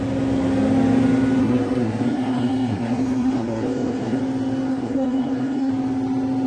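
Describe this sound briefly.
Gas-powered backpack leaf blower running steadily, a loud engine drone with rushing air.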